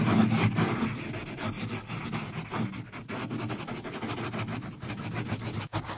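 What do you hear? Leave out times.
Pencil strokes scratching on drawing paper: faint, irregular short strokes with brief pauses, as fine detail is sketched in.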